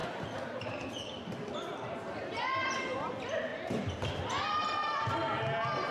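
Handball play in a large, echoing sports hall: the ball bounces on the court floor among scattered sharp knocks. High-pitched drawn-out squeals from the players come twice, about midway and again near the end.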